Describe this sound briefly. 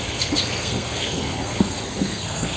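Rural outdoor ambience: small birds chirping in short, scattered calls over a steady background hiss, with a few louder chirps.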